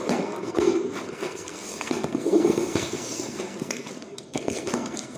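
A cardboard box being pried and pulled open along a cut slit in its top: scraping and rustling of cardboard with irregular knocks and taps as hands grip and tug at it.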